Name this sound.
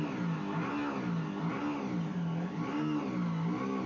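engine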